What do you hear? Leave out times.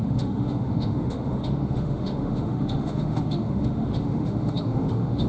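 Inside the cabin of a three-axle coach under way: a steady diesel engine and road rumble.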